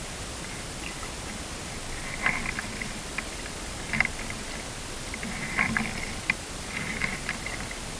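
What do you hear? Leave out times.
Kayak paddle strokes.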